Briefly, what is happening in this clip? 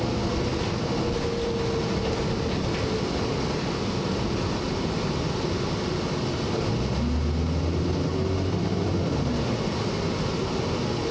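A New Flyer D40LF transit bus's Cummins ISL six-cylinder diesel and Voith automatic transmission under way, heard inside the cabin. A low engine drone comes and goes, and a whine glides up and down in pitch several times as the bus speeds up and slows, over steady road noise.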